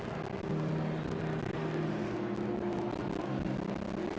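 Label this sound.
organ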